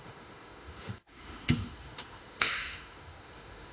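Handling noise from a hand-held phone: a few scattered light clicks and knocks over quiet room tone, with a short rustle about two and a half seconds in. The sound drops out completely for a moment about a second in.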